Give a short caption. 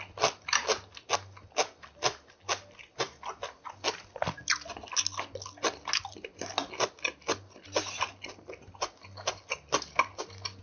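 Close-up mouth sounds of eating yukgaejang with rice: steady wet chewing and lip-smacking clicks in quick succession, broken by a few short slurps of broth from the spoon.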